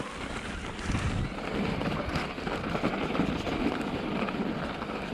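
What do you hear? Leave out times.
Mountain bike being ridden over a snowy trail: tyre and trail noise with bumps and rattles from the bike, and wind buffeting the camera microphone.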